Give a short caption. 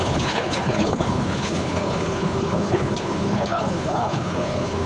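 Hydraulic excavator demolishing a concrete-and-brick house: the engine runs steadily while the bucket breaks and knocks down masonry.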